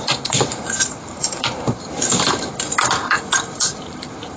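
Hands handling RC-car wiring and plastic plug connectors: an irregular string of small sharp clicks and rattles, loudest about two and four seconds in, then a short quiet spell near the end.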